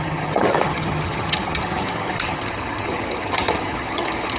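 Socket ratchet being worked on a motorcycle's handlebar clamp bolts: scattered sharp metal clicks and clinks, with a louder knock about half a second in and a quick run of small clicks near the end.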